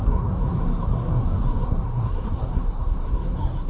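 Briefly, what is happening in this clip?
Steady low rumble of a vehicle's engine and road noise, with no distinct impact.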